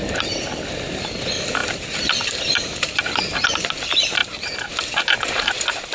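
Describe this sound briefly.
Mountain bike riding fast over a rough dirt trail: a steady low rumble of tyres on dirt and leaves, broken by many sharp, irregular clicks and knocks as the bike rattles over bumps.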